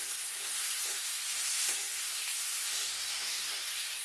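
Grated beetroot, carrot and green beans sizzling steadily in hot oil in an Indalium kadai, stirred with a metal spoon that scrapes the pan now and then.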